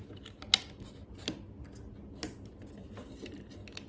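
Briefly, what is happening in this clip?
Plastic LEGO bricks being handled and pressed together: irregular sharp clicks and light clatter.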